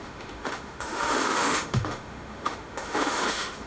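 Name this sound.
noodle slurping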